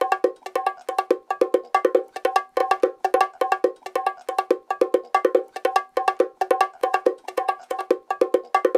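Fast, steady patter of struck metal percussion, cowbell-like, several strikes a second, each ringing at the same two pitches.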